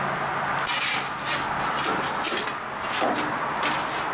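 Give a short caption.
A series of short, irregular metal scrapes and clanks on a smoker's expanded-metal cooking grate, about eight in all.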